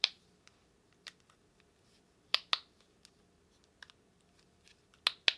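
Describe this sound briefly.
Small ice-cream-shaped push-pop bubble fidget toy being popped with the fingers.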